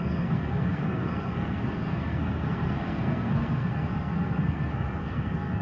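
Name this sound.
wind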